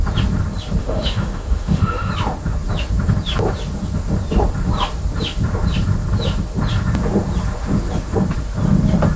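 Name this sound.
bird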